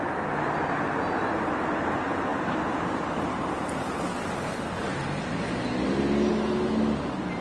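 Steady din of heavy diesel machinery as a Komatsu PC300 excavator works a pile of broken concrete. An engine note rises and grows louder about five seconds in, then cuts back about two seconds later.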